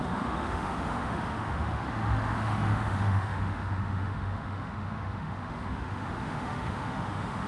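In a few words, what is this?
metro train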